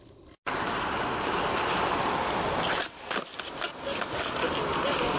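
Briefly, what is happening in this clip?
Skateboard flatground tricks on pavement: rolling wheels on the ground and the sharp clacks of the board popping and landing, heard across several clips. Two stretches carry loud rough rolling noise, and a quieter stretch between them has a dozen sharp clacks, with short silences at the cuts.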